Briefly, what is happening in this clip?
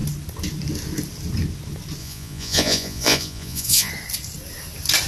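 Firewood sticks and dry straw being handled and shifted at a small wood fire: short rustling, scraping and crunching bursts.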